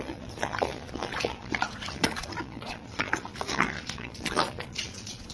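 A horse biting into and chewing a slice of watermelon: irregular wet crunches, a few each second.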